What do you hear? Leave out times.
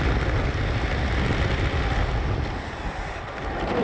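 Onboard sound of a battery-electric brushless RC car driving on asphalt: the motor's whine rises in pitch several times as it accelerates, over a steady rumble of tyres and wind.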